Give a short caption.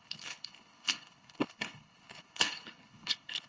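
Die-cast toy cars being handled and set down on a paper sheet: about half a dozen scattered light clicks and rustles.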